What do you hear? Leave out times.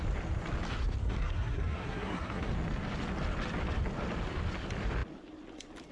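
Wind buffeting the microphone of a mountain-bike rider moving fast along a dirt trail, with scattered knocks from the bike.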